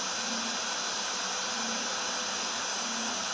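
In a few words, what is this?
CNC router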